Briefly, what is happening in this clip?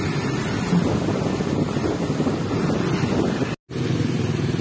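Street traffic: motorcycle and truck engines running steadily close by.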